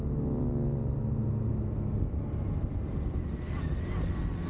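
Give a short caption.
Honda motorcycle's engine running under heavy wind buffeting on a helmet-mounted camera.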